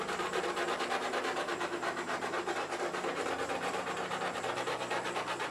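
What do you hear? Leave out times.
Hair dryer running steadily, its small fan motor whirring under a rushing blast of air as it blows wet acrylic paint across a canvas to bring out cells.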